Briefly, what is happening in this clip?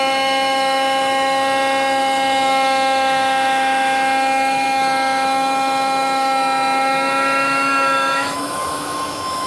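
Table-mounted router with a Harbor Freight Warrior quarter-inch-shank 45-degree chamfer bit spinning up to a steady high whine.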